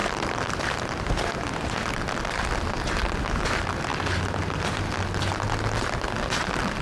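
Rain falling steadily, a dense irregular spatter of close drop hits.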